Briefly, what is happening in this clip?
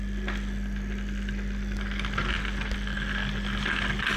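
A 16mm-scale narrow-gauge model train running on a tabletop track: a steady low hum under the clicking and rattling of the wagons' wheels over the rails.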